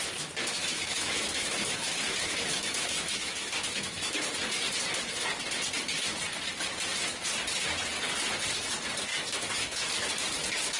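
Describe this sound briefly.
Hailstorm: a dense, steady clatter of many hailstones, some of them big, striking wet gravel and concrete.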